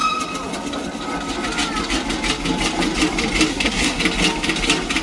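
Workshop machinery running with an even mechanical clatter of about three clicks a second over a low rumble, and a high ringing tone at the start that dies away within about two seconds.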